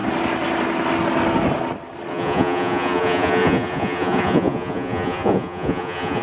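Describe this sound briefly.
ELA 08 gyroplane flying past: its engine and pusher propeller drone steadily.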